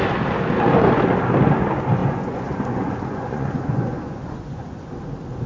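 Thunder: a sharp thunderclap at the start, then a long rolling rumble that slowly fades away.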